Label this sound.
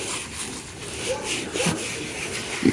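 pig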